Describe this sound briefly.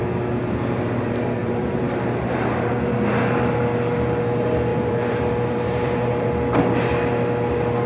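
Steady background hum of a large exhibition hall.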